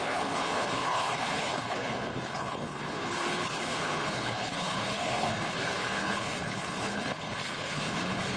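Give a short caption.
Several demolition-derby trucks' engines revving hard together, their pitch rising and falling again and again over a steady din.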